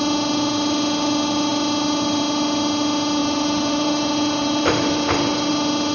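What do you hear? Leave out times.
Hydraulic test bench pump unit running with a steady hum, driving a double-acting telescopic hydraulic cylinder as its rod extends under pressure.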